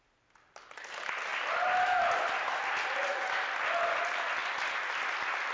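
Audience applause breaking out suddenly after a brief hush, building within half a second to full clapping, with a few cheering whoops over it.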